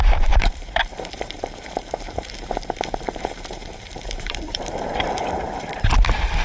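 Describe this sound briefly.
Underwater water noise picked up by a submerged camera: a low rumble with scattered sharp clicks and knocks.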